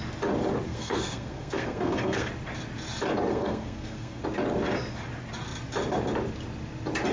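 Wooden porch swing creaking and knocking on its chains as it sways, a string of short creaks at irregular intervals.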